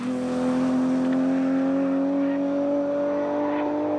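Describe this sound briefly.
BMW rally car engines running hard on a tarmac stage.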